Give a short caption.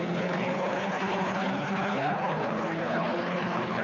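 A field of IMCA sport compact race cars, small four-cylinder engines, racing around a dirt oval. Several engines are heard at once, their pitches rising and falling as drivers get on and off the throttle and the cars pass.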